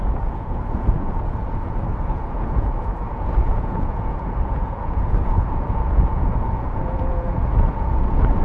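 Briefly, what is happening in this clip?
Wind buffeting the microphone over steady tyre and road rumble as a road bike rolls along at speed, with a faint steady high tone throughout.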